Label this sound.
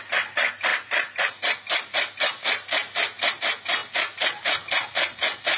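scraping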